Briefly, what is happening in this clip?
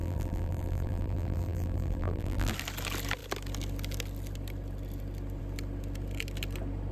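Tractor engine running steadily while its hydraulic log splitter drives a wedge down through a large round of wood.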